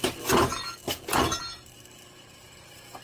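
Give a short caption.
Herman Schwab 20-ton clicker press cutting leather.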